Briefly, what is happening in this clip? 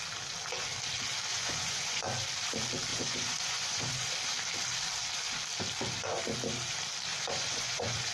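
Garlic-ginger paste and green chillies sizzling steadily in hot oil in a metal wok, stirred with a metal spatula that scrapes and now and then knocks sharply against the pan.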